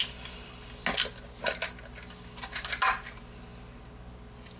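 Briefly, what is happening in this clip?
Kitchen clatter: a scattering of sharp clinks and knocks as containers and utensils are handled on the counter.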